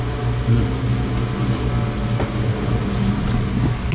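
Electric stand fan running with a steady low hum, with a few faint clicks of a fork against a plate.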